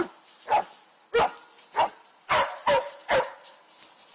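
A dog barking repeatedly: about eight short, sharp barks, roughly one every half second. The walker reads it as the dog protesting that the others are having fun without him.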